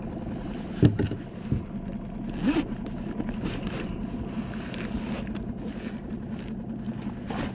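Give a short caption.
Small boat motor running steadily on the skiff, with the rasp of a zipper on an insulated fish bag and scrapes and knocks of handling as a cabrilla is unhooked and stowed.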